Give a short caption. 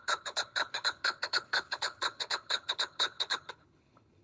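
Chukar partridge calling.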